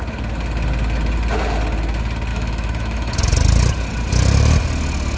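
Diesel engines of a JCB 3DX backhoe loader and an Eicher tractor running steadily while the backhoe digs and lifts a bucket of soil, with two short louder bursts of rushing noise near the end.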